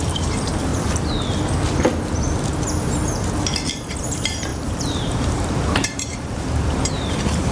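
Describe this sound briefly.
Cutlery and dishes clinking at a family meal, many short clicks scattered over a steady crackly background hiss.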